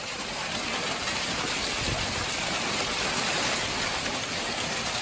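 Heavy thunderstorm rain pouring steadily, fading in quickly at the start.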